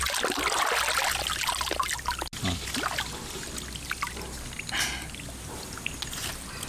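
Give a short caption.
Water splashing and trickling as hands rinse a snake in shallow muddy water, coming and going in several spells of sloshing.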